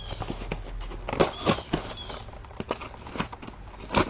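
Box cutter slitting the packing tape on a cardboard box, with scattered sharp clicks and taps as the blade and box are handled, the loudest about one and a half seconds in and near the end.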